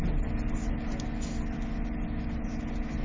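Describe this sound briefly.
SJ X2000 high-speed electric train heard from inside the carriage while running at speed: a steady low rumble with several constant hum tones and frequent light clicks and rattles.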